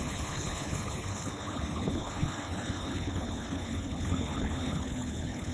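Engine running steadily at idle, with a low, even throb and no change in speed.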